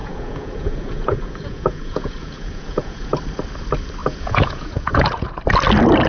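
Shallow sea water sloshing and splashing against a camera held at the waterline, with scattered small splashes and a louder churning, gurgling burst about two-thirds of the way through.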